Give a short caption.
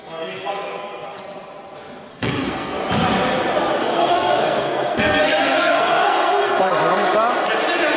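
Basketball bouncing on a hardwood gym floor, echoing in a large sports hall.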